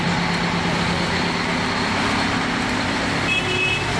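Steady drone of a heavy truck engine idling under street traffic noise, with a short high-pitched tone about three and a half seconds in.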